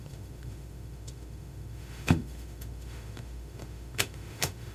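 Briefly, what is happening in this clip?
Bowman Chrome baseball cards being thumbed off a stack one at a time and set down on piles on a table.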